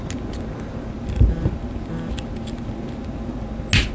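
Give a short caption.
Hard plastic Bionicle and Lego Technic pieces clicking and clattering as they are picked up off a table, pinned together and set down: scattered sharp clicks.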